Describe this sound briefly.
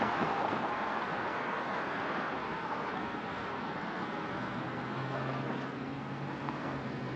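Road traffic on a city street.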